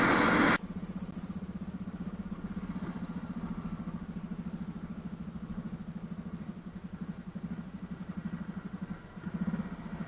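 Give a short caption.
Heavy wind rushing over the action camera's microphone at riding speed, with the Bajaj Pulsar RS200's engine underneath.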